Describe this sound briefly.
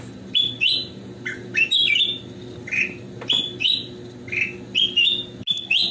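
Ruby-throated bulbul (kutilang emas) singing.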